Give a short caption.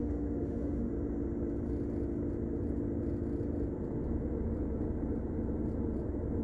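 Heavy truck's diesel engine running at low speed in slow traffic, heard inside the cab as a steady low drone and hum.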